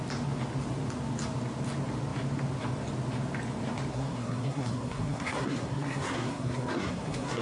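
A person chewing a mouthful of Cobb salad close to the microphone: about six chewing strokes roughly half a second apart in the second half, over a steady low hum.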